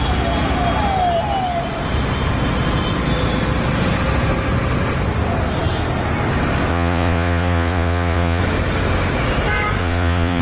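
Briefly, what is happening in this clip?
Steady wind, road and engine noise from a motorcycle riding through dense city traffic, with other vehicles running alongside.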